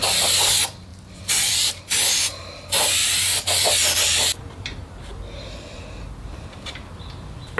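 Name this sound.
spray can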